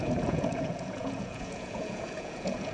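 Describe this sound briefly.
Scuba diver's regulator breathing heard underwater.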